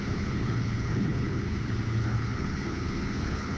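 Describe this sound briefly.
High-pressure washer running steadily: a constant motor hum under the hiss of the water jet.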